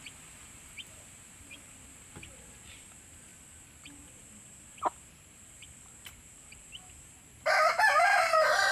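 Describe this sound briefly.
Chicks peeping with short high cheeps and a hen clucking now and then.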